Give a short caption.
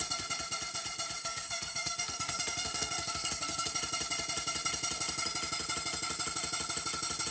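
Model portable steam engine running on compressed air: the cylinder exhausts in a rapid, even beat as the flywheel turns.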